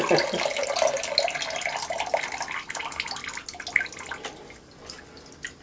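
Water sloshing and gurgling as a hair dryer is lifted out of a filled sink, then running off it back into the basin and dying away to scattered drips.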